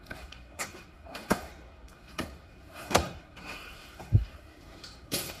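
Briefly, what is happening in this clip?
Heavy spare wheel, a large off-road tyre on a steel rim, being handled and hung on a Land Rover Defender's rear tailgate wheel carrier: scattered knocks and scuffs, a brief squeak.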